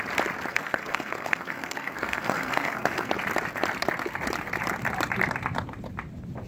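Crowd applauding: many hands clapping densely, thinning out and fading away about five and a half seconds in.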